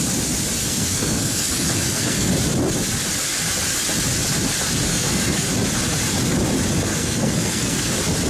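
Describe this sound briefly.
A train hauled by a Hunslet Austerity 0-6-0 saddle-tank steam locomotive running along the line, heard from an open carriage window. The steady noise of the locomotive and of the wheels on the rails mixes with wind rushing over the microphone.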